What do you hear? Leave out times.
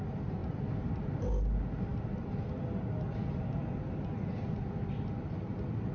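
Front-loading Class B autoclave running through its heating and sterilization cycle: a steady mechanical hum and hiss.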